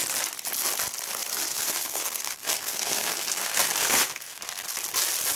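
Plastic packaging crinkling and rustling loudly as a parcel is handled and unwrapped by hand, with two brief lulls.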